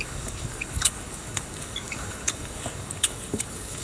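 Irregular light clicks and taps from hands and a cleaver handling raw meat and herbs at a wooden cutting board, the loudest about a second in and just after three seconds, over a low steady background.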